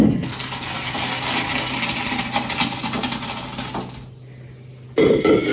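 Hot pasta water and pasta poured from a stainless stockpot into a metal colander, splashing and pattering for about four seconds after a knock of metal on metal as the pour begins. A louder clatter follows near the end.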